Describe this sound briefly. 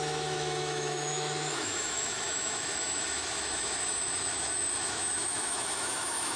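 Homemade wood-fired turbo burn barrel built around a 6.0 Powerstroke diesel turbocharger, running like a jet.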